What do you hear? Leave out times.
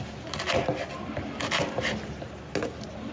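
Chef's knife slicing through a lemongrass stalk onto a wooden cutting board.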